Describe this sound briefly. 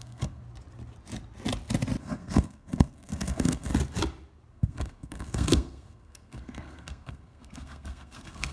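Scissors cutting open a taped cardboard box: the blade is dragged along the seam, slitting packing tape and cardboard with irregular scraping, tearing and snipping sounds.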